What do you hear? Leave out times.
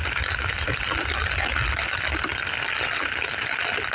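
Steady rain falling with many fine drop ticks.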